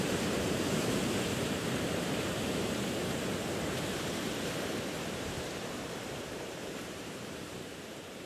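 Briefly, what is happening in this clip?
Recorded ocean surf ambience, a steady soft rush of waves, slowly fading out.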